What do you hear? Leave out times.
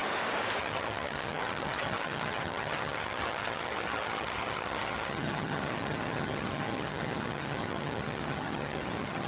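Heavy rain falling steadily, an even hiss of a downpour with no break.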